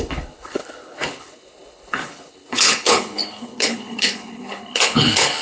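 Footsteps and scattered knocks and clicks on a hard marble-tiled floor as someone walks through a small room and handles a door.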